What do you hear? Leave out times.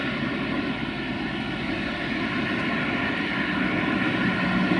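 Road traffic passing close: car and van engines and tyres.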